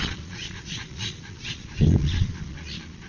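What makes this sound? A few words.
dog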